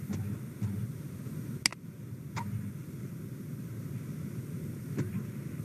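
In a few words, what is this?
mouse click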